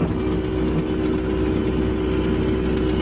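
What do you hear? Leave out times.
Case TV450 skid steer's diesel engine running steadily, heard from inside the cab, with a steady hum.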